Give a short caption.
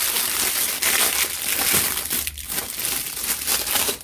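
Thin clear plastic bag crinkling and rustling as it is pulled off a silicone mold by hand.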